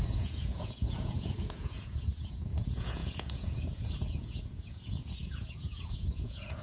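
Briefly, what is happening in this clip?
Charcoal and wood fire in a metal grill crackling, with scattered sharp pops over a low, fluttering rumble.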